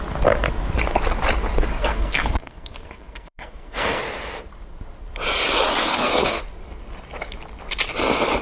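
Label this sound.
slurping noodles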